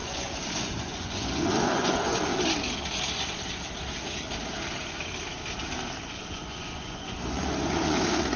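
Steady vehicle engine and traffic noise that swells twice as an engine's pitch rises and falls, about two seconds in and again near the end. A knock comes right at the very end.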